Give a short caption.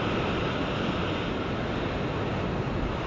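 Ocean swell surging and breaking over a rock ledge, a steady wash of surf with wind rumbling on the microphone.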